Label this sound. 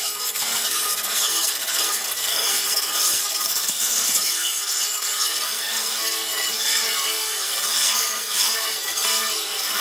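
hammer, angle grinder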